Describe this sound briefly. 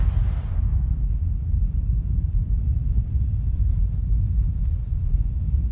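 Launch-pad ambience around a fuelled Falcon 9: a steady low rumble.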